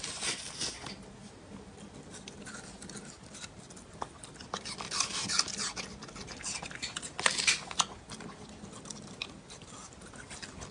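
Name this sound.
dog chewing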